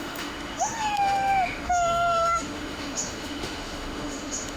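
Baby macaque giving two drawn-out, high-pitched coo calls a second apart, the first rising then level, the second level. Faint short high chirps repeat about twice a second in the background.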